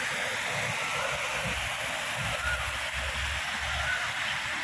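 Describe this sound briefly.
Steady rush of water spilling over a low concrete weir into a shallow canal channel, with low rumbles that come and go underneath.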